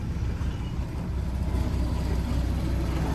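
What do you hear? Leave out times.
Lobster boat's engine running steadily, with water rushing and splashing along the hull as a trap line is hauled.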